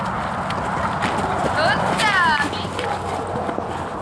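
A dog running over snow with a few light knocks and footfalls, and about two seconds in a short, loud cry that falls in pitch.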